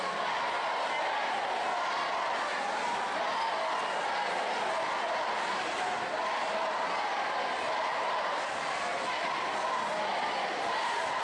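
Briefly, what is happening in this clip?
Crowd of spectators shouting and cheering, a steady din of many overlapping voices.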